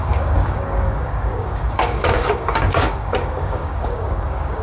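A few light clicks and knocks of kitchen utensils and containers, grouped about two seconds in and again around three seconds in.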